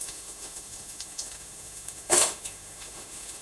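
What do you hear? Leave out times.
Hot oil sizzling in a metal kadai as crisp deep-fried soya chunks are scooped out with a metal spoon and dropped into a metal bowl, with sharp clinks of spoon on pan and bowl.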